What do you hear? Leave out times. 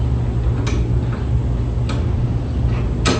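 Scattered light metal clicks and taps as a steel blade slab is handled and set in a bench vise.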